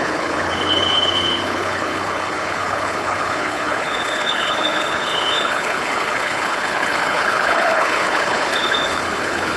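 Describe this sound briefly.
Cars driving slowly past one after another on a narrow street, engines humming and tyres on the road, the hum swelling as each car draws level.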